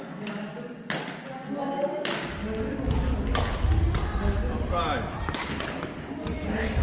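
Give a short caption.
Badminton play in a reverberant gym hall: sharp racket hits on shuttlecocks and shoe squeaks and footfalls on the wooden floor, from this court and the ones around it, over distant chatter.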